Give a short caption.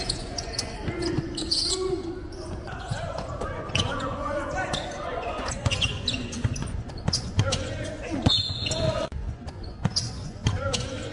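Basketball game in a gym: a ball bouncing on the court amid sharp knocks, with indistinct voices of players and spectators throughout.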